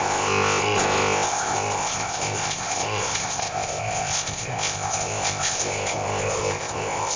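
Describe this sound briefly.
Backpack brush cutter engine running at high revs, its speed rising and falling as the blade cuts through dense undergrowth.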